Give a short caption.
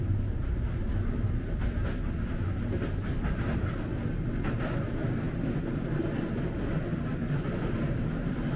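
Budapest M1 Millennium Underground metro car running between stations: a steady rumble of wheels on rails with a faint motor whine.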